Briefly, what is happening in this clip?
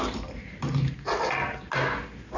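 An Amazon parrot's harsh, raspy calls, with a few sharp knocks of plastic toy cups on the tabletop.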